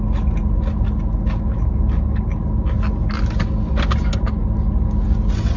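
Steady low hum of a car heard from inside the cabin, with scattered small clicks and crackles as a plastic juice bottle's cap is twisted off and the bottle is handled.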